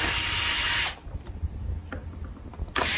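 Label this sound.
cordless drill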